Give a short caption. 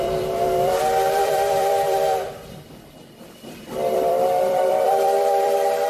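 Steam whistle of Virginia & Truckee No. 29, a 2-8-0 steam locomotive, sounding a chord of several notes in two long blasts, a short toot and a final long blast: the long-long-short-long grade-crossing signal.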